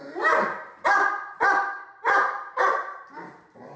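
Five-month-old Great Dane puppy barking in a steady run: about five loud barks a little over half a second apart, then a couple of fainter ones near the end.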